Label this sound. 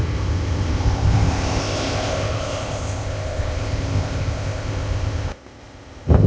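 wind noise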